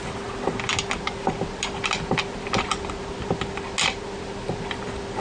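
Irregular light clicks and taps from the opened Penn Fierce 7000 spinning reel as its main gear and crosswind block are worked by hand, with one sharper click about four seconds in.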